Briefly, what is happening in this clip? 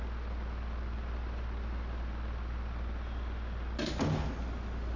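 Low rumbling ambience that swells and fades a few times over a steady low hum.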